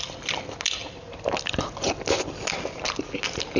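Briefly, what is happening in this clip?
Close-miked chewing and biting of momos (dumplings) dipped in sauce: a continuous, irregular run of wet mouth sounds with many quick, sharp clicks.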